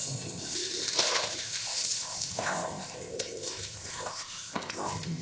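Sliced onions frying in a little oil in a nonstick pan, sizzling steadily, while a spatula stirs and scrapes through them every second or two.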